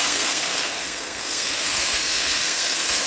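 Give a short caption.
Oxy-propane cutting torch hissing steadily as it melts the heads off steel rivets.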